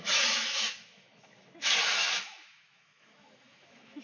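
Portable fire extinguisher discharging in two short hissing bursts, each about half a second long and about a second and a half apart. It is aimed at a gas flame at an LPG cylinder's valve, and the flame is put out.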